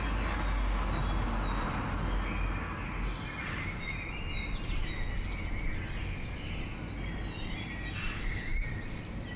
Soundscapes > Urban
250601 05h45 Albi SM57 25cm 90o
Trying to see how the SM57 could be used as field-recording microphones. Spoilers I need to bump the gain up a lot, I way prefer my Rode NT5 (more compact, lighter, better signal, more clarity) Recorded with two SM57 25cm appart and 90° angle seperation. using a Tascam FR-AV2. Recorded indoors, in my bedroom.
2025, 25cm, 90degree, A2WS-Windcover, birds, FR-AV2, Indoor, June, morning, road, Shure, Sm57, Tascam